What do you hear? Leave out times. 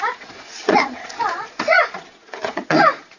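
Children's voices: short, high shouts and calls with no clear words.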